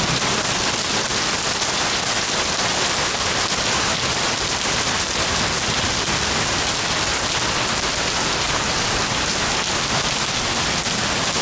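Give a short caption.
Heavy rain falling steadily in a thunderstorm.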